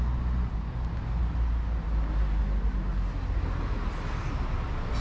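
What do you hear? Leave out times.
City street traffic: motor vehicles passing with a steady, heavy low rumble.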